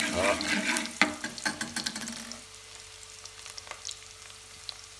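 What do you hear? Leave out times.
Chopped garlic sizzling and crackling in hot oil in an aluminium pot, with a spatula stirring and scraping the pan.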